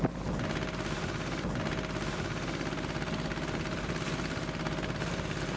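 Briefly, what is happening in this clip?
Small inboard diesel engine of an open fishing boat running steadily under way.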